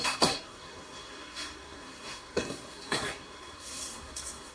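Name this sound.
metal clinks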